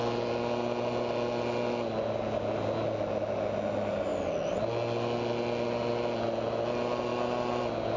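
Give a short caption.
Electric motor and propeller of a HobbyZone Super Cub RC plane, picked up by a camera on the plane itself. A few faint handling knocks come first.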